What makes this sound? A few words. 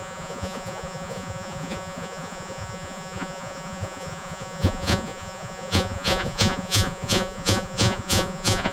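tool strikes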